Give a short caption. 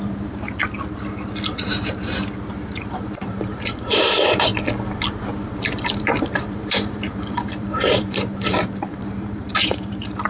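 Close-miked eating sounds: a person chewing and biting into pieces of catfish eaten by hand, with many small wet clicks and smacks.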